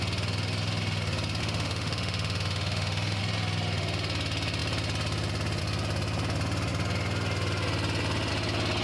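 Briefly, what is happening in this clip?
Swaraj Code mini tractor's single-cylinder diesel engine running at a steady speed while its rear rotary tiller works the soil, with a constant even drone and no change in pitch.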